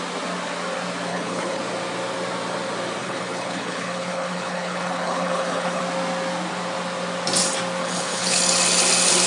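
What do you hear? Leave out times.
A 1969–1983 American Standard Albrook urinal flushing.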